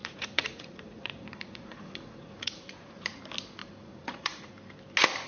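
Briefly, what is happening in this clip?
Scattered clicks and ticks from a 1965 Canon Pellix 35mm SLR being handled while film is loaded, the film leader pressed onto the take-up spool.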